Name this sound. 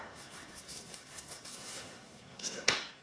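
blade scraping leather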